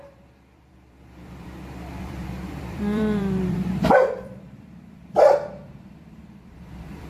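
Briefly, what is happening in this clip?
A leashed Labrador barking to be let loose.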